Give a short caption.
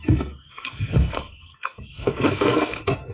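Close-miked chewing of a mouthful of pide flatbread.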